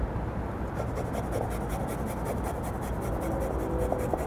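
A garlic clove being grated on a stainless-steel microplane rasp: a fast, even run of light scraping strokes that starts about a second in.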